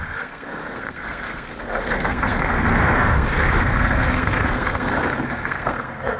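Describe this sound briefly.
Mountain bike riding fast down a dirt singletrack: a continuous rush of knobby tyres on dirt and air moving past, swelling and fading with speed.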